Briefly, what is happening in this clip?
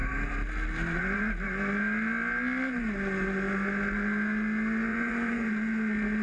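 Honda sport bike engine from the rider's onboard camera, running at steady low revs over a low rumble while rolling across the grass.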